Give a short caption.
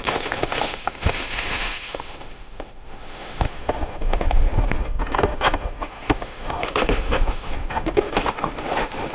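Plastic packaging crinkling and rustling as a box of plastic miniature sprues and bases is unpacked and handled.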